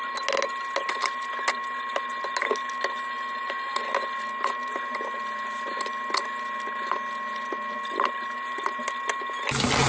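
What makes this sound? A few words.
spoon scooping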